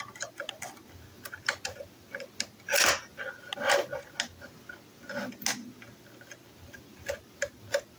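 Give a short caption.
Hard plastic toy-train parts and a metal screwdriver clicking and clacking as the engine is taken apart by hand.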